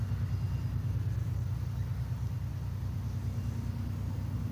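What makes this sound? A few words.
diesel locomotive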